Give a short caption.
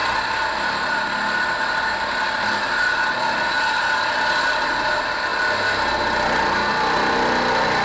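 Sawzall reciprocating saw cutting through a pickup's steel exhaust pipe just ahead of the muffler.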